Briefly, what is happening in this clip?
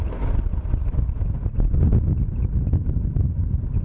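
Motorcycle being ridden at road speed, its engine running steadily under a heavy, uneven rumble of wind on the rider's camera microphone.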